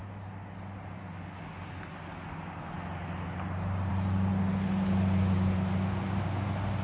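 A vehicle passing, its low hum swelling to a peak about halfway through and then easing off.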